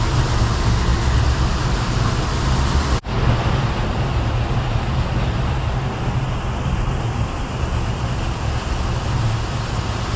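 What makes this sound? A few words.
ambient noise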